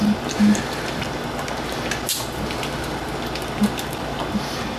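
Pots sizzling and simmering on a stovetop as liquid is poured into a hot pan of part-cooked vegetables: a steady hiss with scattered small crackles, and one sharp tap a little past two seconds in.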